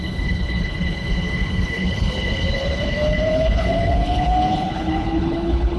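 London Overground Class 378 Electrostar electric train pulling away, its traction motor whine rising in pitch as it picks up speed, over a steady high-pitched whine and the low rumble of the wheels.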